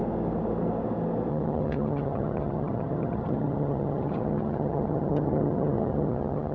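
Steady low hum of an engine or machine running, with a few faint clicks.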